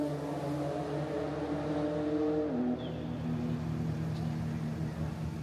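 Modified Nissan R35 GT-R's twin-turbo 3.8-litre V6 (VR38DETT) running at idle, a steady hum whose pitch steps down a little about two and a half seconds in.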